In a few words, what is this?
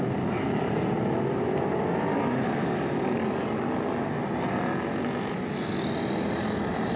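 motorcycle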